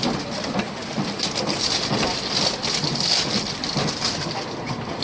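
Running noise of the Argo Bromo Anggrek express train at speed: a steady hiss and crackling rattle made of many small clicks, with one sharper click near the end.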